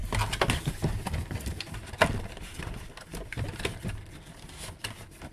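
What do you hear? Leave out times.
Cardboard toy box being handled.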